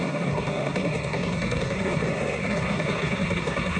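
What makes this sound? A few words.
moped engine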